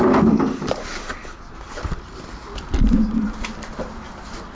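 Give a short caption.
Cardboard shipping boxes being handled and set down on a table.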